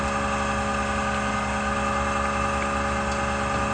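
Electric fuel pump running with a steady hum, making noise but not pumping any fuel, so no fuel pressure builds.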